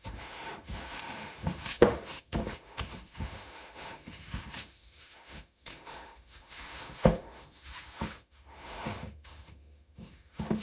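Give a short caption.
Gloved hands squeezing and kneading raw ground meat mixture in a ceramic bowl: irregular wet squishing and the crinkle of the disposable plastic gloves, with scattered sharp knocks throughout.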